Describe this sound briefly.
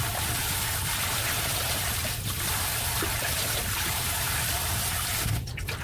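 Tap water running and splashing in a stainless-steel sink while spinach leaves are rinsed and handled in a plastic colander and a steel bowl. The flow drops away briefly a couple of times, and there are small splashes and knocks from the bowl and leaves.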